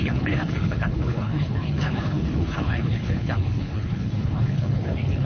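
Steady low rumble of street traffic, with scattered voices of passers-by over it.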